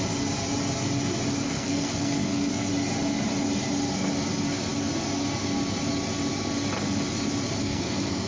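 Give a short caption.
Small drum coffee roaster running: a steady motor and fan hum with a hiss, while freshly roasted coffee beans are stirred and churned by the agitator arms in the cooling tray.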